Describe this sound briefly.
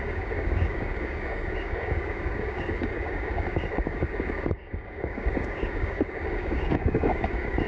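Fast-flowing stream water heard underwater through a submerged camera: a steady rushing with a strong low rumble.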